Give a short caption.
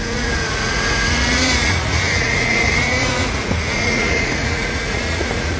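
Nitro RC stadium truck's small two-stroke glow engine buzzing, its pitch rising and falling as the throttle changes.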